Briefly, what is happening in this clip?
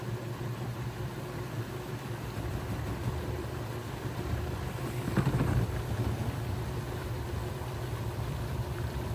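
Electrolux Top8 (LE08) washing machine in its spin cycle: a steady motor and drum hum with rattling. The noise comes from the tub ring not being seated and a loose valve shaking.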